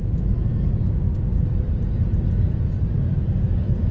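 Cabin noise of a Ryanair Boeing 737 accelerating down the runway for takeoff: jet engines at takeoff thrust, heard from inside over the wing as a steady, deep rumble.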